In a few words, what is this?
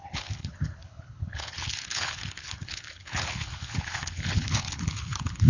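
plastic sleeve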